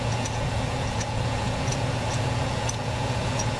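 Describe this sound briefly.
A motor running with a steady low hum, with a few faint light ticks over it.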